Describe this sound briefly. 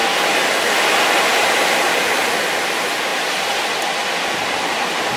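Heavy storm surf from a typhoon breaking and churning against a rocky shore and sea cliff: a steady rush of water noise that swells and eases slowly.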